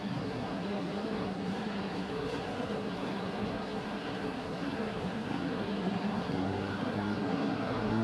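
Steady engine hum and road noise inside a moving car's cabin, in traffic with motor scooters passing close alongside. The hum grows a little louder near the end.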